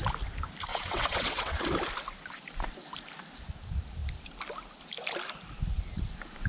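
A hooked fish thrashing and splashing at the water's surface, in bursts around half a second in and again about four and a half seconds in.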